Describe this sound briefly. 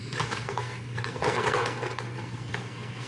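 Kitchen handling noises: eggs being taken from a plastic egg carton, with crinkling, clicks and scattered knocks, over a steady low hum.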